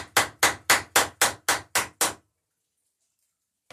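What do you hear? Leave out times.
A hammer peening over the rivets in the lapped planks of a wooden dory hull.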